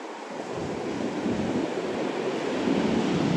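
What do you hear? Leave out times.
Ocean surf breaking and washing up a sandy beach, with wind on the microphone.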